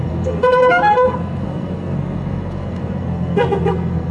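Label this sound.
car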